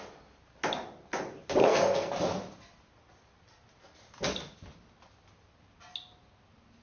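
A thin sheet of metal rattling and scraping as it is handled and laid down, loudest about one and a half seconds in, then a Geiger counter set down on it with a knock. The counter gives a couple of short high chirps, each one a detected count.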